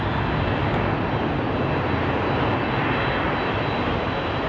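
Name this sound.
jet airliner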